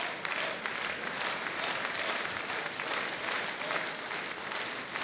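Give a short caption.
Large audience applauding.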